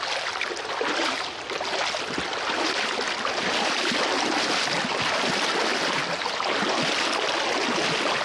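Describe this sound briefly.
Rushing river water, a steady splashing noise that swells and ebbs irregularly.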